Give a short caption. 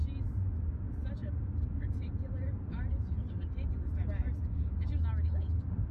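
Steady low rumble of road and engine noise inside a moving car's cabin, with women's voices talking on and off over it.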